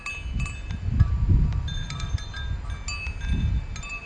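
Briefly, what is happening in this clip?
Homemade wind chime of hard drive platters.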